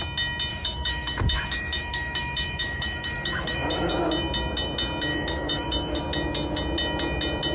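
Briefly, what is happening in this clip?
Safetran mechanical railroad-crossing bell ringing in rapid, even strokes as the crossing signals activate.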